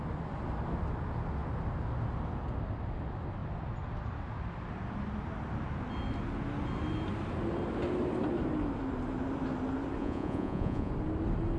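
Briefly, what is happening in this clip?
Heavy rotator tow truck's diesel engine running under load while its hydraulic boom and winch lift and roll an overturned utility truck back onto its wheels.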